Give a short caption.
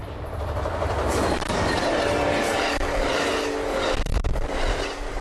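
Amtrak Southwest Chief passenger train passing close at speed. The GE P42DC diesel locomotives build up and go by.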